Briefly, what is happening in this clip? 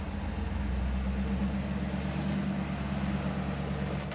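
Jeep Wrangler YJ rock crawler's engine revving up and down repeatedly under load while climbing over rocks.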